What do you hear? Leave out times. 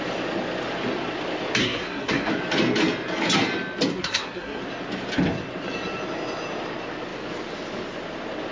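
Metal clanking and rattling as a steel step ladder and other gear are pulled from a truck locker and handled, with repeated sharp knocks scattered through, over a steady mechanical hum.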